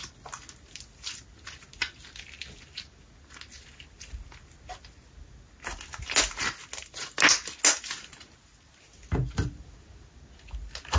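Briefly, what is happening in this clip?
Slime being pressed, stretched and folded by hand, giving irregular clusters of sticky crackles and popping clicks with quieter stretches between.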